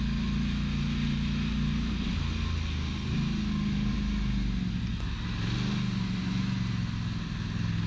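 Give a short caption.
Quad bike (ATV) engine running while riding, its pitch rising and falling over and over with the throttle.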